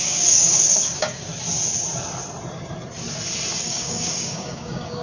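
A screwdriver turning a long bolt into the metal housing of an air-conditioner outdoor unit to mount a new capacitor. The bolt makes a high rasping scrape on each turn, four or so strokes, with a single sharp click about a third of the way in.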